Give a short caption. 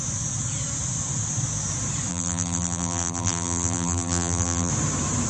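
Steady outdoor background noise.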